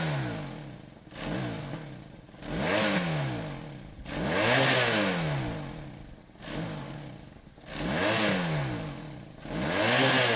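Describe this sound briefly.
2001 BMW R1150 RT's boxer twin blipped from idle again and again, each rev rising and falling back.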